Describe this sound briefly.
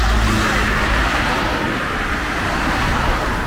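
Road traffic: cars passing one after another, each rising and fading.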